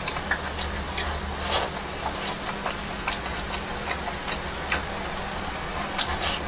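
Close-miked chewing of sticky braised beef tendon: wet smacks and clicks at irregular moments over a steady low hum.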